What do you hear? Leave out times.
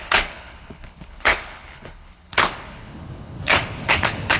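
About a dozen sharp cracks or pops at irregular intervals, several coming in quick clusters, like shots from a cap gun.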